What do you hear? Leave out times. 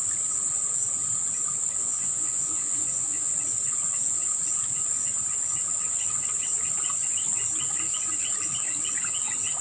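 Steady high-pitched drone of insects.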